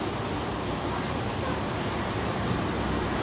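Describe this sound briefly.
Air conditioner running: a steady, even rushing noise with no breaks.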